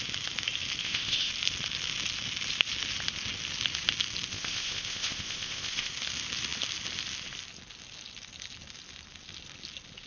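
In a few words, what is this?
steak sizzling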